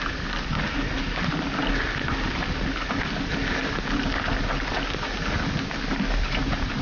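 Steady crunching of gravel from movement along a gravel track, full of small clicks and rattles over a low rumble.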